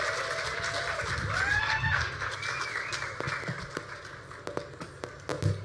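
Small audience applauding and cheering, with a couple of rising whoops; it fades out over the first few seconds. Then a few sharp clicks and knocks follow, the loudest a thump near the end.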